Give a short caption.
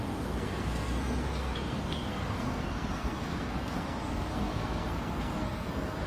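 Steady city street ambience, mainly road traffic noise with a low rumble of vehicle engines.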